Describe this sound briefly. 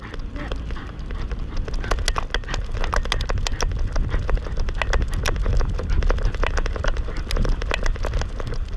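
Irregular sharp clicks and clinks from a dog's harness and metal leash clip as the dog walks, heard close up through a camera mounted on the harness, over a steady low rumble of wind and movement on the microphone.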